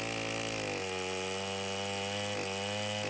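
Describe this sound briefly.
Neotec 8105 chainsaw, mounted in a chainsaw mill, running at full throttle while ripping lengthwise through a log.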